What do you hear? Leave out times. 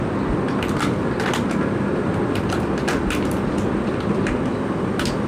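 Soft, scattered crinkles and clicks of a foil seal being peeled off the plastic toy half of a Kinder Joy egg.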